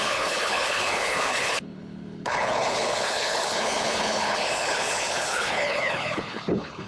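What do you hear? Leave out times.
Corded circular saw cutting through wood slab siding.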